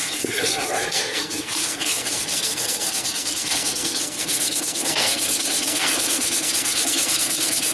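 Wet-and-dry abrasive paper rubbed by hand over a Honda Civic FN2 Type R's tail-light lens in quick, steady back-and-forth strokes. The paper scuffs the lens to give the tint spray a key to stick to.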